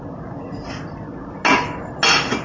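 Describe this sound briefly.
Stainless steel bowls and a spoon clinking and knocking on a kitchen counter: scattered sharp clinks with short ringing tails.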